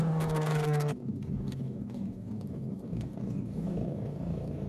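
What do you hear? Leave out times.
Tuned Alfa Romeo GT engine running under load as the car is driven, its pitch rising and falling with the throttle and dipping quickly at gear changes.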